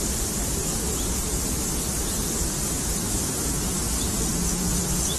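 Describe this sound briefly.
Steady hissing rush of a waterfall, unchanging throughout.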